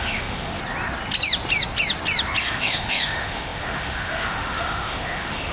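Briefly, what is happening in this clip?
Black-rumped flameback woodpecker calling in four bursts of rapid, high, sharp notes.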